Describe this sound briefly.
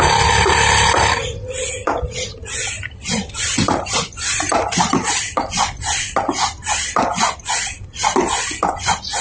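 Hand pump inflating an inflatable SUP board.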